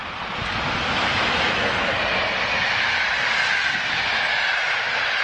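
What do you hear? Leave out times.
EU07 electric locomotive and its passenger coaches passing at speed.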